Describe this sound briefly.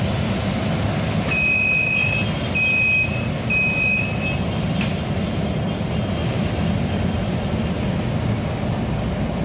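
Steady low engine rumble inside a Volvo city bus.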